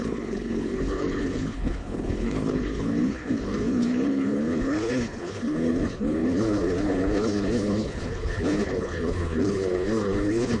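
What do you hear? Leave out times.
Yamaha 250 two-stroke dirt bike engine under a rider, its pitch rising and falling over and over as the throttle is worked on and off.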